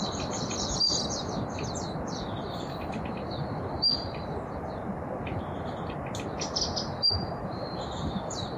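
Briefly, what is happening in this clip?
Male Daurian redstart calling.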